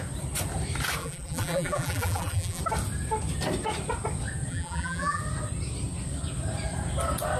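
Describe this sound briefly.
Serama bantam rooster clucking and flapping its wings while its feathers are trimmed with scissors, with many short snips and clicks.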